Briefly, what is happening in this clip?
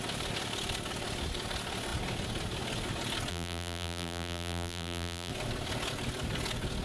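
Diesel locomotive running under power as it hauls a train.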